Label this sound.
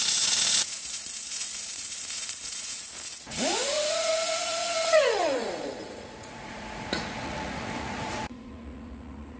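welding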